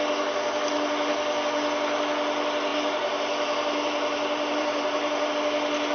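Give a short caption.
Tailor's steam iron hissing as it releases steam while pressing fabric.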